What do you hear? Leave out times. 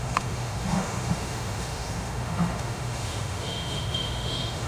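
Forest ambience.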